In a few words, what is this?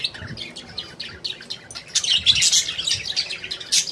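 bird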